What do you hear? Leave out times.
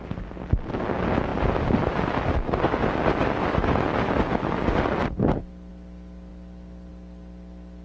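Steady electrical mains hum on an old film soundtrack over blank frames.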